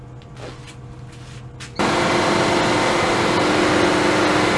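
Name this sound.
lathe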